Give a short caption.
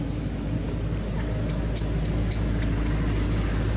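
A motor engine running steadily with a low hum and rumble, growing a little louder.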